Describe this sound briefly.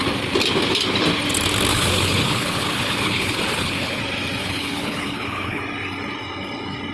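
L&T-Komatsu crawler excavator's diesel engine running steadily with a hydraulic whine, broken by short clatters of soil as the bucket digs and dumps into the trolley.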